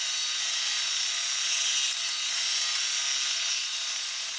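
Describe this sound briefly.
Benchtop band saw running and cutting lengthwise through a blue plastic S&W 686 training replica (blue gun) on a freshly fitted blade.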